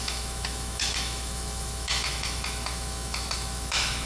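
Chalk tapping and knocking on a blackboard while characters are written: a run of short, irregular clicks, the sharpest about one second, two seconds and nearly four seconds in.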